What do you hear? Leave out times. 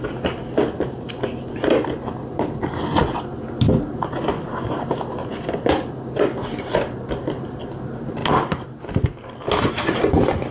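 Utility knife slitting open a sealed cardboard box of trading cards, with scattered clicks, scrapes and crinkles as the box is handled.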